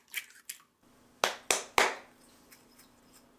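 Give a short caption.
Eggs cracked against a small glass gravy boat and dropped in, with a run of sharp taps and glass clinks, and a salt grinder turned over the eggs with a soft gritty hiss.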